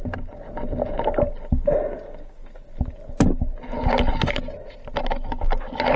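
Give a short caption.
Underwater water noise against the camera.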